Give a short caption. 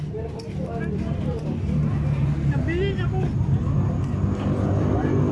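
A motor vehicle's engine running close by.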